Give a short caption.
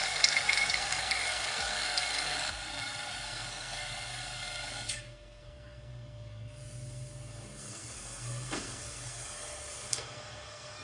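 High-voltage plasma discharge in a vacuum tube, fed by a hand-wound transformer.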